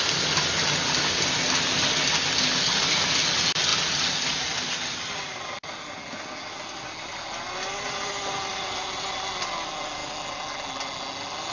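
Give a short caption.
Vintage Märklin H0 model trains running on stamped-steel M-track.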